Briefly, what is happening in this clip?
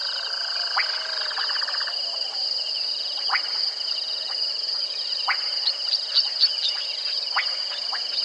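Nocturnal chorus: insects trilling steadily at a high pitch.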